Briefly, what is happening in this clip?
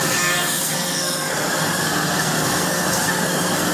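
A two-head CNC tenon milling machine running.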